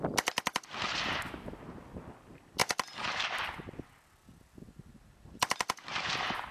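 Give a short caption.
AR-15 rifle firing on full auto in four bursts: a short burst, a very short two- or three-round burst, another short burst.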